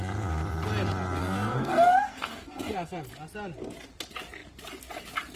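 Holstein cow mooing: one long low moo lasting nearly two seconds that rises in pitch at its end, then another low moo beginning near the end.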